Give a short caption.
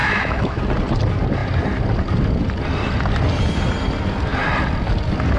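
Wind buffeting the camera microphone over the rumble and rattle of a mountain bike rolling down a rocky dirt trail.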